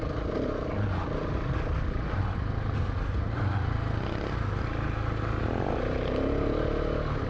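Single-cylinder dual-sport motorcycle engine running steadily as the bike rides along a dirt road, with a constant rushing noise over it.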